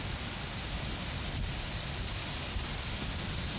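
Heavy rain pouring steadily onto a flooded street, with a low uneven rumble underneath and a couple of brief thumps.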